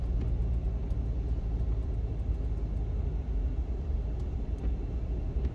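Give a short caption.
Inside the cabin of a 2001 Suzuki Swift with its 1.3-litre four-cylinder engine, the engine and tyres rumble steadily as the car drives on a snow-covered road.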